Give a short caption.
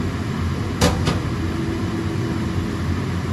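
A steady low mechanical rumble with a faint steady hum.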